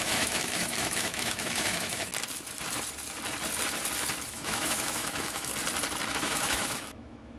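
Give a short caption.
Breakfast cereal flakes poured from a plastic bag into a glass mug, pattering and clinking against the glass with a rustle of the bag.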